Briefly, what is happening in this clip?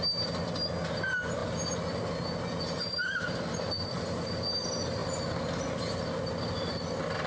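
Caterpillar D6 crawler bulldozer working rock: the diesel engine is under load, its pitch rising and falling, while the steel tracks squeal and clank.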